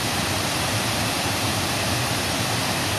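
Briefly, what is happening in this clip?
Waterfall rushing.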